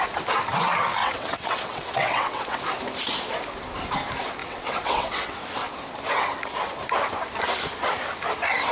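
A boxer and a labradoodle play-fighting, with short, irregular dog vocalisations and scuffling.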